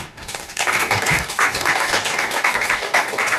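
Audience and panel applauding, starting about half a second in as a dense crackle of many hands clapping.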